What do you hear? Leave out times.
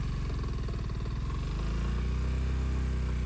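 Motorcycle engine running on the move, steady most of the time.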